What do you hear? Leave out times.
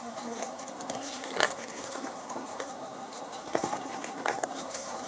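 Glossy paper catalog pages being handled and turned, giving several short crisp rustles and flicks.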